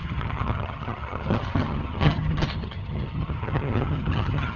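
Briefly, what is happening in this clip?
Mountain bike riding down a forest dirt trail: wind rushes over the camera microphone and the tyres roll and rumble over dirt, leaves and sticks, with scattered clicks and knocks from the bike.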